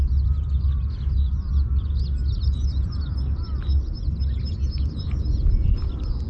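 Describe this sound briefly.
Wild birds chirping and calling outdoors.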